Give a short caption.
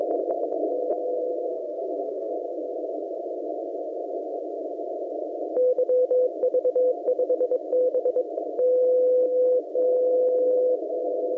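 Shortwave receiver audio through a narrow CW filter.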